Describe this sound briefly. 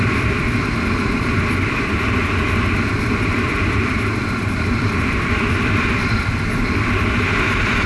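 Steady wind rush on the microphone from the airflow of paraglider flight: a continuous low rumble with a fainter hiss above it.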